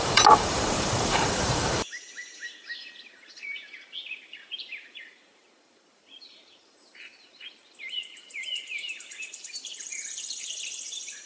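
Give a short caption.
Chef's knife cutting through tofu and striking a wooden cutting board.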